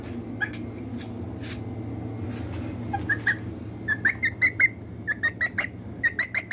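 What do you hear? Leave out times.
Chickens peeping.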